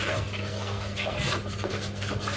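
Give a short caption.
A bare hand mixing thick rice-flour and jaggery-syrup batter in a stainless steel bowl.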